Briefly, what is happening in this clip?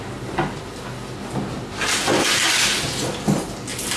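Dishes and kitchen utensils being handled at a counter: a few separate knocks and clinks.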